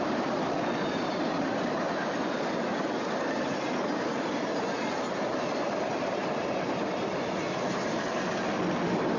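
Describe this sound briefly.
Freight cars of a fast-moving Canadian National freight train passing close by: steady, loud rolling noise of steel wheels on the rails with clickety-clack over the rail joints.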